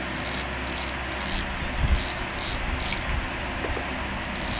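Front drag knob of a Daiwa Regal LT1000D spinning reel being twisted by hand, its clicks coming in short ratcheting bursts about twice a second. The bursts pause after about three seconds, and one last burst comes near the end.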